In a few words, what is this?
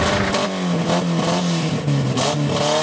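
car engine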